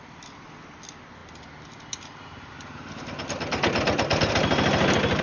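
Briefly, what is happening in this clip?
A few faint clicks.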